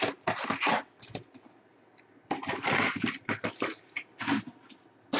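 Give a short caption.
Plastic wrap crinkling and a cardboard box of Panini Prizm basketball cards being torn open.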